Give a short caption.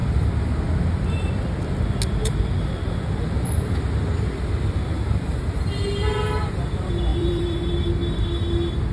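Street traffic: a steady low rumble of passing vehicles.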